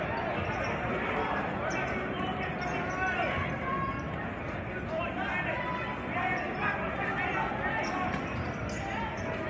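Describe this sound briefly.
Basketball being dribbled on a hardwood court, over the steady chatter of a crowd of spectators talking in the gym.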